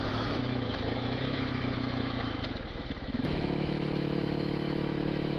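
KTM enduro bike's single-cylinder engine running along a rough, slippery dirt track, its note half buried in a noisy rumble from the ruts and wind. About three seconds in this gives way to a Yamaha WR400F supermoto's single-cylinder engine holding a steady pitch at cruising speed on tarmac.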